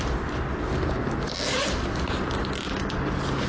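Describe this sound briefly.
Items being handled and shifted about.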